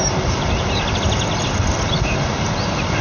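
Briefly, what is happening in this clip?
Small birds chirping faintly.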